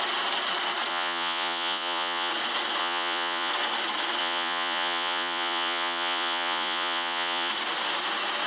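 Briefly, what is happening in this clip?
Single-decker bus under way, heard from inside the passenger saloon: steady engine and road noise with a hissy edge.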